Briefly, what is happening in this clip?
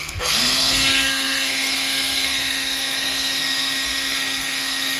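Makita 18V cordless angle grinder running free with no disc fitted.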